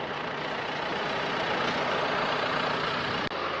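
Farm tractor engine running steadily as it pulls a loaded flatbed trailer across a field, with a dense rushing noise over it; it breaks off abruptly about three and a half seconds in.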